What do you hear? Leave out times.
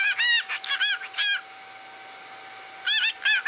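Male cockatiel chattering: a rapid string of short, arched chirps and warbles.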